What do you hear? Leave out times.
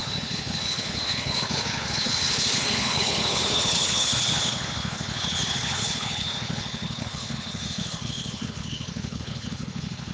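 The 120 mm electric ducted fan of an RC F-86 Sabre jet whines in flight as it passes overhead.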